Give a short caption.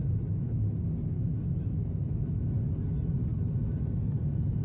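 Jet airliner cabin noise during the climb after takeoff, heard from a window seat over the wing. The engines and airflow make a loud, steady low rumble, with a few faint, steady whining tones above it.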